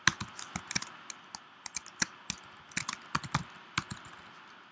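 Typing on a computer keyboard: irregular keystrokes, several a second, with short pauses between runs.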